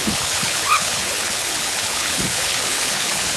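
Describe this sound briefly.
Splash pad fountain jets spraying up from the ground and splashing onto wet concrete, a steady rushing of water.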